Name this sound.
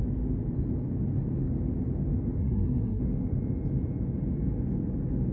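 car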